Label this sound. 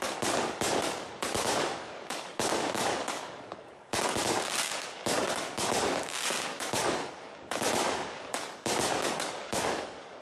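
fireworks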